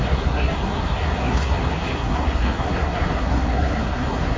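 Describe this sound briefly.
CSX diesel locomotive rumbling steadily as it approaches slowly, with a slowly falling high whine and many short, high chirps over the low engine sound.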